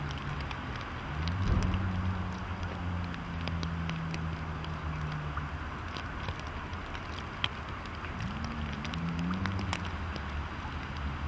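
DD16 diesel locomotive's engine idling with a low steady hum, its pitch rising briefly about one and a half seconds in and again about eight and a half seconds in. Faint scattered ticks of falling wet snow sound over it.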